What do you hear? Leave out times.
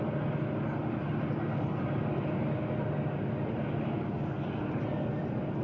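EMD SD40-2 diesel locomotives hauling a freight train, their engines running with a steady low drone.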